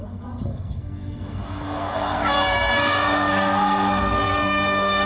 by democratic elections, Taiwan's first female president
Taipei City, Taiwan, 16 January 2016